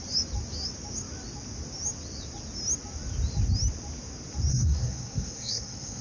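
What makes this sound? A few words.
bird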